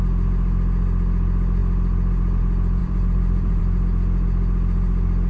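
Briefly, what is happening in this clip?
Box truck engine idling steadily while it warms up, heard from inside the cab.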